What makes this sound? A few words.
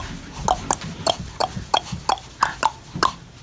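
mouth clicks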